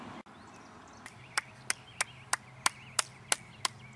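Bare hands slapping palm to palm in a run of repeated high-fives, about three sharp slaps a second, beginning about a second in.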